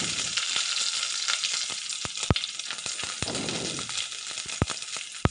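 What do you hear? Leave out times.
Mustard seeds and curry leaves sizzling steadily in hot oil in a steel pot, with scattered sharp pops through the sizzle.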